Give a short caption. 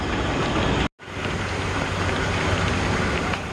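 Sugar-mill cane carrier conveyor and cane-feeding machinery running as sugarcane is carried along.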